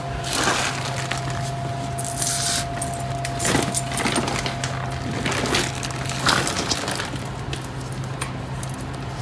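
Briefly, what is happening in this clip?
Tools and a plastic bag of bolts being handled while someone gets down on a concrete garage floor: irregular rustling and crinkling with a few light metal clinks, over a steady faint hum.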